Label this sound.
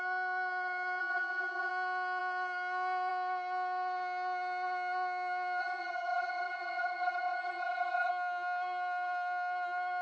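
human voice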